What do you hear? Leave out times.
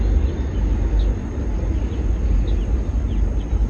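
Outdoor ambience: wind rumbling on the microphone, with a thin, steady high-pitched insect drone.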